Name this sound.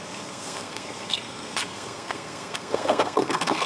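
trash can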